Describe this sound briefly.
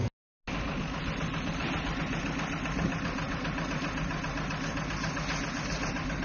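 Diesel engine of a crawler crane running steadily, with a few faint clicks over it.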